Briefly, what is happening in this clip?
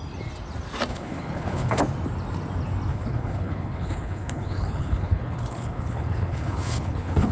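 Steady low background rumble with faint bird chirps.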